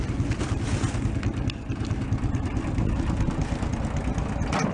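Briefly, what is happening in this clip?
Quad ATV engine idling steadily, with several knocks and clatters as its rear dump rack tips and firewood logs drop out.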